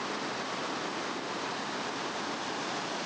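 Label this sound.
waterfall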